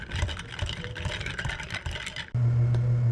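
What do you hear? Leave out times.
A bar spoon stirring ice in a tall glass of milk.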